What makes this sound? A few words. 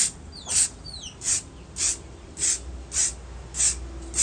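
spray paint can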